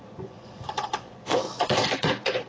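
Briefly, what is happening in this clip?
Computer keyboard typing.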